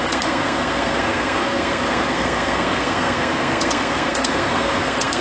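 A few faint, short clicks, singly and in pairs, over a steady low room hum.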